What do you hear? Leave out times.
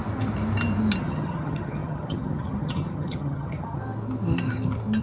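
Metal spoon clinking and scraping against a ceramic bowl of rice and vegetables: a scatter of short, light clicks, with a sharper few late on, over a steady low hum.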